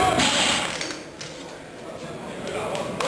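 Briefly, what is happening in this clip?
Weight plates on a Rolling Thunder grip handle dropped back onto the floor.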